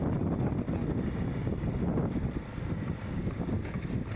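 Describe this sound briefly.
Motorcycle running while being ridden, mixed with heavy wind buffeting on the microphone.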